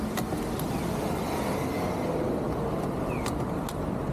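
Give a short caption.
Road traffic at a city junction, steady and fairly loud.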